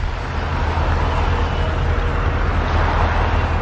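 Steady outdoor traffic noise: a constant low rumble with a hiss over it, cutting in abruptly just after a brief click.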